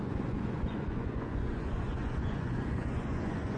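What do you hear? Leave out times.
Steady outdoor rumble of motor-vehicle engines going by.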